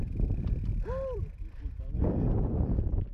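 Mountain bike tyres rolling over a loose dirt trail with wind rush on the microphone, and a short vocal call a bit over half a second in. Past the middle comes a louder rush of tyre-on-dirt noise as another mountain bike passes close.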